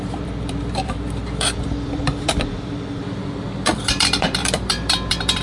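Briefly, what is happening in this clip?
Kitchenware knocking and clinking against a stainless steel bowl and steel worktop as butter is put into the bowl.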